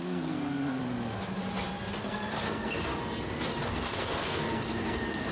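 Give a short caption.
Garbage truck running close by: its engine is steady.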